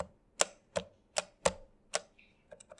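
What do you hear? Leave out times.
Realforce R2 keyboard with 55 g Topre switches being typed on fast in continuous runs, broken by a few short pauses.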